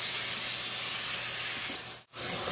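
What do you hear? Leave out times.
McCulloch 1385 steam cleaner's wand hissing out steam in a continuous jet.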